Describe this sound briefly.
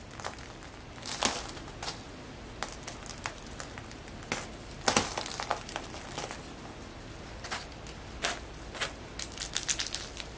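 Potting soil and root ball rustling and crumbling onto newspaper as roots are loosened by hand during repotting, with scattered small clicks of falling pebbles.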